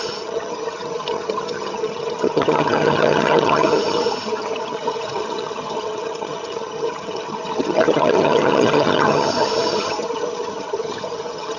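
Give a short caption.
Scuba diver's regulator breathing underwater.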